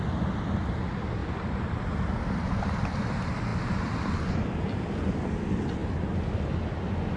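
Steady rush of water pouring over a low dam spillway, with a low rumble underneath.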